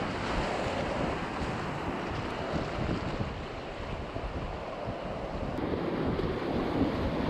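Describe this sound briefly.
Whitewater rapids rushing and splashing close around a kayak, with splashes from the paddle strokes and wind buffeting the camera's microphone.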